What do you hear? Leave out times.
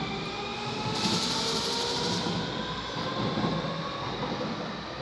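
Electric metro train pulling away from the platform: its traction drive whines in a run of rising tones, one climbing after another, under a growing rumble of wheels on rail.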